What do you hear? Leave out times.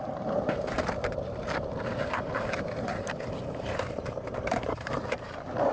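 Skateboard wheels rolling over rough asphalt, a steady grinding rumble, broken by irregular sharp clacks and taps as the board hits the ground during freestyle tricks.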